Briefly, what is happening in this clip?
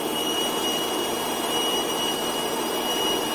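Steady drone of a light single-engine propeller airplane in cruise flight, engine and propeller running evenly, with a thin high whine held on top.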